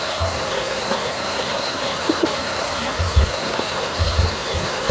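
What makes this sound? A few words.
river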